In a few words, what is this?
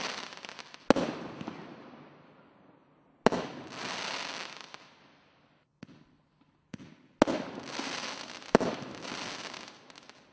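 firework cake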